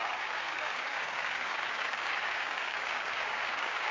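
Studio audience applauding: steady, dense clapping that holds at an even level.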